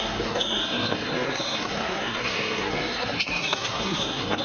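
Badminton rally: sharp racket strikes on the shuttlecock and court shoes squeaking briefly on the wooden sports-hall floor as the players move and lunge.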